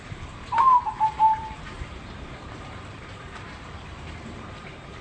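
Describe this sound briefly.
A crossbred zebra dove (perkutut) cooing.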